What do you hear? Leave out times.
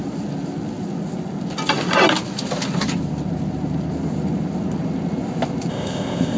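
Car driving slowly on a snowy driveway, heard from inside the cabin as a steady low drone.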